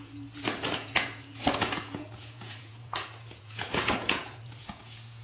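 Oracle cards being shuffled and handled: a string of irregular soft slaps and riffles, about ten strokes, over a faint steady hum.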